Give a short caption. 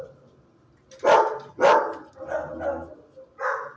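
Several dogs barking in shelter kennels: a steady run of short yaps under sharp, loud barks.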